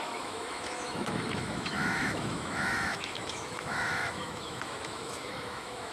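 A crow cawing three times, about a second apart. A train horn cuts off at the very start, and a few sharp clicks sound in between.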